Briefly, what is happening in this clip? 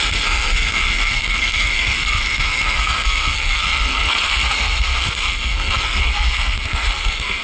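Snowboard sliding over packed snow, a steady scraping hiss, with rumbling wind and small knocks on the helmet-mounted GoPro's microphone.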